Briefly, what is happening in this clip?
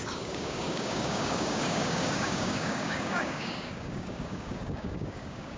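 Ocean surf breaking and washing on the beach, its roar swelling and easing with each set of waves, with wind buffeting the microphone.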